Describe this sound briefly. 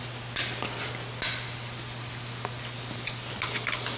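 Scattered, irregular sharp metallic clicks and taps of a hex key and small socket cap screws against a cast-aluminium way wiper and the lathe carriage as the wiper is screwed in place. A faint steady low hum runs underneath.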